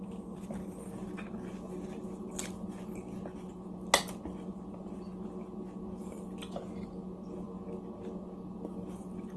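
Close-miked eating sounds: soft chewing and mouth clicks, then a metal spoon scooping minced pork filling onto a lettuce leaf, over a steady low hum. One sharp tap stands out about four seconds in.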